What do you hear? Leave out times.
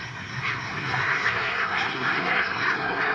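Airliner engine noise as an aircraft passes at the airport.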